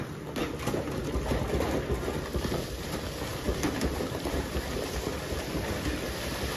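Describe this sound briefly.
Iron ore rumbling and clattering as it is crushed in a 1600 TPH Kobelco gyratory crusher.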